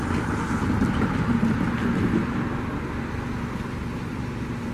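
Steady low rumble with wind on the microphone and a faint steady hum, a little louder in the first couple of seconds; no distinct events.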